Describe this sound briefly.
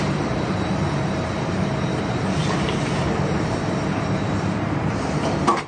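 Injection molding machine running through its cycle.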